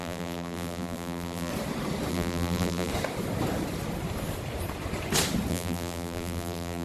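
Steady background noise of a busy airport terminal hall, with faint distant voices and one brief sharp sound about five seconds in.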